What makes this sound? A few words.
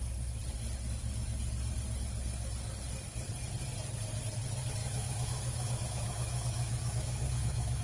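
car engine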